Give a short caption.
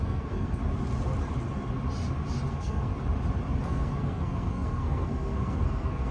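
Cabin sound of a Francilien (Z 50000) electric commuter train running along the line: a steady low rumble from the wheels and running gear, with a faint steady whine over it.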